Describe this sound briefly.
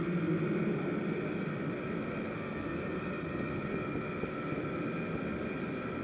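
A steady mechanical drone with faint, even whining tones above it, unchanging throughout, typical of small motors running.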